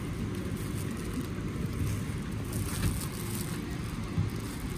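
Steady low rumble of an airliner cabin, with a couple of faint handling clicks.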